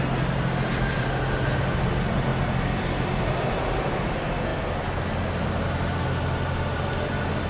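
Steady low hum and hiss of a large, nearly empty indoor terminal hall, the building's background drone with a faint steady tone above it.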